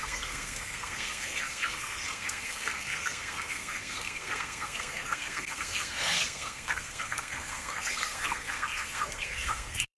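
A large flock of broiler chickens, about 26 days old, making a steady mass of overlapping soft chirps and clucks. All sound drops out briefly near the end.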